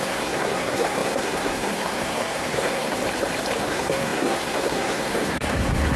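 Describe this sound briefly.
Small mountain stream running over rocks.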